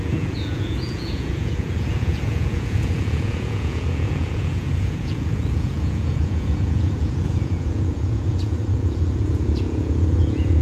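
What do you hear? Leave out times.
Diesel-electric locomotive of an express train approaching, its low engine rumble growing steadily louder as it nears.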